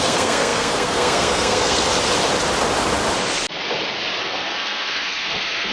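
Rain falling on karst rock. About three and a half seconds in, a sudden cut brings water gushing and splashing as it pours into a cave through the karst.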